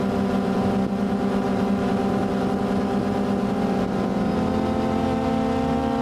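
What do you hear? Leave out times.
DJI Phantom 2 quadcopter's electric motors and propellers humming steadily, heard from the GoPro mounted on the drone.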